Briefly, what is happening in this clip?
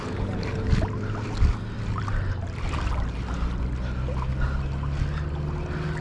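Sea water sloshing and lapping around a wading angler, with wind buffeting the microphone and a low steady hum underneath, plus a few small ticks.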